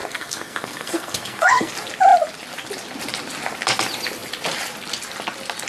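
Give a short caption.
A litter of puppies eating from shared bowls: a steady wet crackle of lapping, chewing and smacking.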